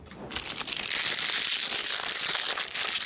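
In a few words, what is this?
foil wrapper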